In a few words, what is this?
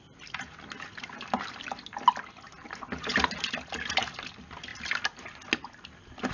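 water splashing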